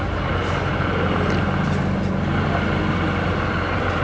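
A steady low hum over a constant background noise, with no distinct knocks or clicks.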